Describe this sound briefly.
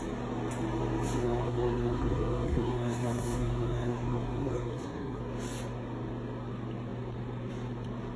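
Steady electrical hum of a running fan motor, with a few faint short scuffs over it.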